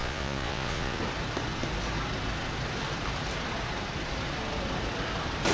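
Steady rumble of street traffic in the background, with one sharp knock near the end.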